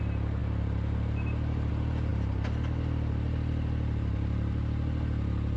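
Yamaha YXZ1000R side-by-side's three-cylinder engine running at a steady idle, with a single click about two seconds in.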